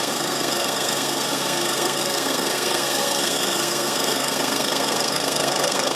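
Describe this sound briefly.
Small petrol engine of a mowing machine running steadily under load as it cuts tall meadow grass.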